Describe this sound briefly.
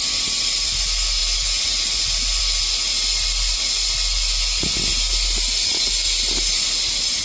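Compression driver under power test, reproducing a steady high-pitched hiss of noise test signal.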